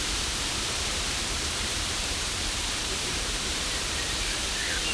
Jelena-Santic-Friedenspark, Marzahn, Berlin - wind in reed, cuckoo calling
on a wooden bridge over the river Wuhle, wind in reed, call of a cuckoo
(SD702, DPA4060)
Berlin, Germany, 23 May